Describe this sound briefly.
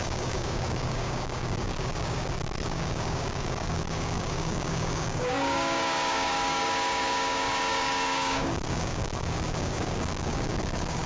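Multi-tone air horn on a semi truck sounding a chord of several notes.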